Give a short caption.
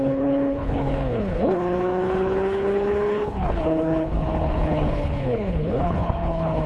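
Lotus Evora's 3.5-litre V6 through a sports-tuned exhaust, heard from inside the cabin and sped up, which raises its pitch.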